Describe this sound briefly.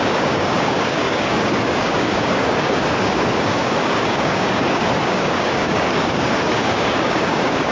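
A rain-swollen mountain stream rushing over rocks.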